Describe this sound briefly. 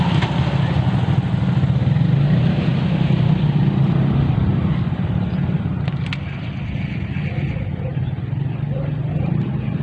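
A motor engine running steadily and loudly.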